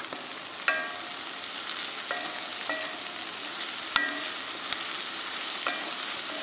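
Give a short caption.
Chopped red amaranth leaves (cheera) sizzling in hot oil with sautéed onions in a kadai, stirred with a spatula that knocks against the pan several times with a short ringing clink.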